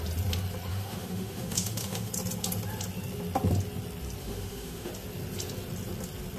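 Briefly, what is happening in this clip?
Kitchen tap running into a sink while vegetables are rinsed, with scattered knocks and clatters of produce and utensils.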